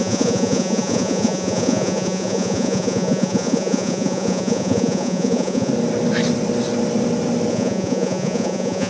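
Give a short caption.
A steady low mechanical hum with a faint high hiss, unchanging throughout, and a few scattered faint ticks.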